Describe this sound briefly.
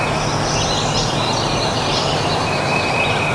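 Woodland birds singing.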